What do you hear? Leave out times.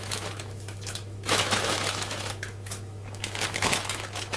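Crinkling of a cellophane pasta bag being handled, in irregular bursts, over a low steady hum.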